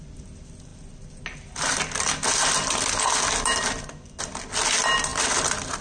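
Fried idli fingers rustling and scraping against a bowl as a hand tosses them in masala powder. It comes in two spells of scratchy clinking, starting about two seconds in, with a brief pause a little after four seconds.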